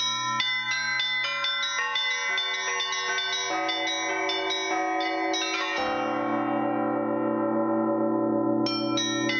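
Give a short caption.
Russian Orthodox festive bell peal (prazdnichny zvon) played by one ringer working the clappers by rope.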